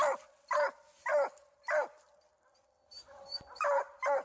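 English coonhound barking treed: four short barks, a little over half a second apart, a pause of nearly two seconds, then a quicker pair of barks near the end. It is the tree bark of a hound that has run a raccoon up a tree.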